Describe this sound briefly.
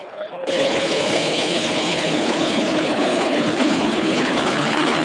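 A pack of racing motorcycles revving and accelerating together off a race start, many engines at once with pitches rising as they pull away.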